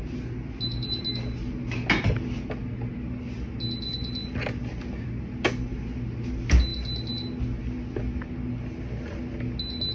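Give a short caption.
Heat press beeping.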